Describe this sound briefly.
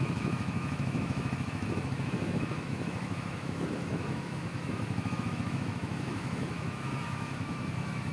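Motorbike engine running steadily at low speed in slow, dense road traffic, a continuous low hum with other vehicles around it.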